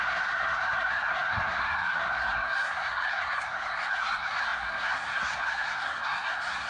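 A huge flock of snow geese in flight, calling all at once: a dense, unbroken din of high-pitched honking that fades slightly as the flock moves off.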